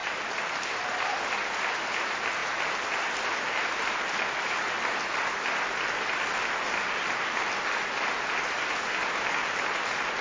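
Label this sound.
applause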